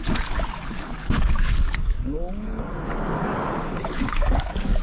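Irregular knocks and bumps against a wooden canoe's hull as it is handled on the river, with a short falling voice-like call about two and a half seconds in.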